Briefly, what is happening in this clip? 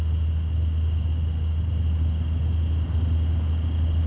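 Semi-trailer truck engine, a loud, deep, steady rumble, over two steady high-pitched insect tones and faint crackles from a wood campfire.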